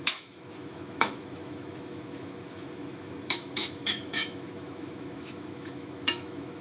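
A spatula clinking and scraping against a metal wok as pancit miki noodles are tossed: eight sharp clinks, four of them in quick succession about three and a half seconds in, over a steady low hum.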